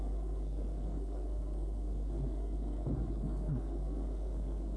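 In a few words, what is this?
room noise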